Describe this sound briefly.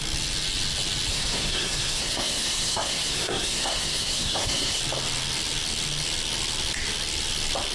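1985 Bridgestone 500 drivetrain turned on a stand: the chain runs over the chainrings through the original front derailleur with many sharp clicks.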